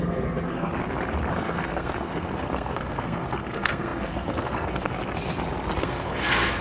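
Coconut milk boiling hard in a wok, a steady bubbling throughout. A brief knock right at the start as the lid comes off, and a louder rush of noise near the end as raw shrimp are tipped into the pot.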